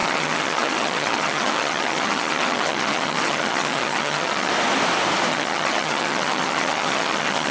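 Stream water rushing, a steady even hiss.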